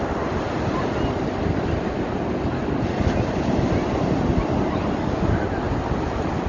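Surf breaking close in and washing up a sandy beach: a steady rushing that swells near the middle and eases near the end. Wind buffets the microphone.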